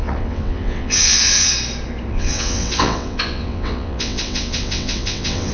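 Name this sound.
breath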